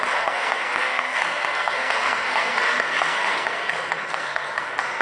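Small audience applauding, with individual handclaps standing out, easing off slightly near the end.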